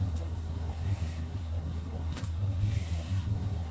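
Steady low machine hum with a slight pulse, and two faint clicks, about half a second and two and a half seconds in.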